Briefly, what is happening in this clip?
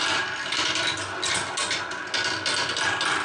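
Small plastic balls rolling and clattering through a plastic snap-together marble run, rattling around its funnels, spiral and curved tracks.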